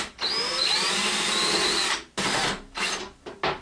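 Cordless DeWalt drill backing out the screws that hold a battery cabinet's side cover: the motor whines steadily for about two seconds, then runs in a few short spurts.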